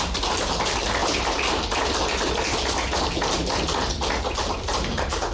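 Audience applauding, steady clapping that tapers off near the end.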